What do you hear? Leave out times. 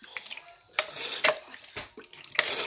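Thin, wet marinade of yogurt, spices and lemon juice being stirred in a bowl.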